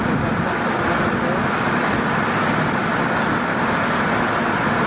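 Steady, loud rumble of running engines and road traffic, with no single event standing out.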